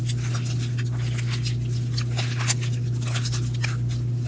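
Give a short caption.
Wet slime being squished and kneaded by hand, a string of small sticky clicks and crackles as foaming hand soap is worked in, over a steady low hum.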